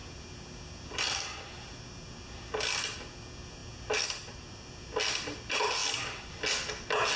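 Socket ratchet clicking in short strokes, about eight quick bursts that come closer together toward the end, as a tight bolt on a lawn mower's Briggs & Stratton engine is worked loose a little at a time.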